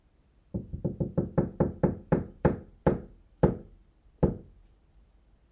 Sound effects > Objects / House appliances
Subject : A door hinge making this noise as it swings open narually. As if someone was knocking at it. Date YMD : 2025 04 19 Location : Indoor Gergueil France. Hardware : Tascam FR-AV2, Rode NT5 XY Weather : Processing : Trimmed and Normalized in Audacity.